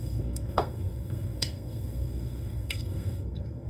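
Wet mouth clicks and smacks from chewing a gyro sandwich, four or five short sharp ones spread over a few seconds, over a low steady hum.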